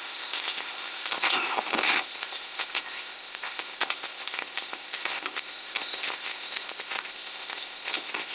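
A steady high-pitched chorus of night insects, with footsteps crunching through dry leaves and many small snaps and ticks. A louder spell of crunching comes about one and a half seconds in.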